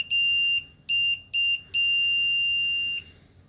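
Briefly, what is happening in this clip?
Continuity beeper of a Mastercraft 052-0729-4 clamp meter sounding loud and high-pitched. It starts as a quick stutter of short beeps.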